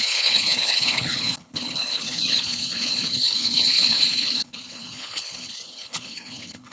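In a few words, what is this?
marker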